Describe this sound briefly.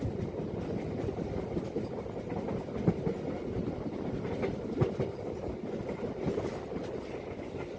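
Tawang Jaya Premium passenger train running along the track: a steady rolling rumble with frequent sharp clacks of the wheels over the rail joints, coming in irregular clusters.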